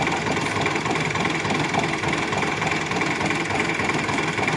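Farm tractor's diesel engine running steadily at idle.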